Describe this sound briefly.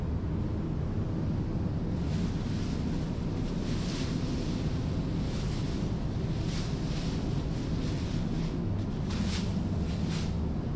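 Paint booth ventilation running with a steady, low rushing noise of air.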